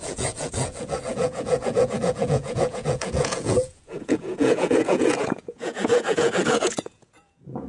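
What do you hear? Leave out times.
Homemade bushcraft saw with a coarse 3 TPI carbide pruning blade cutting through a fallen log in fast back-and-forth strokes.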